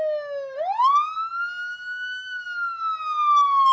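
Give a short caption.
Ambulance siren wailing: each cycle sweeps quickly up in pitch.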